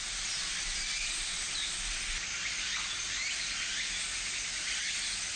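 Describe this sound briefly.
Scattered short bird calls over a steady high-pitched insect buzz.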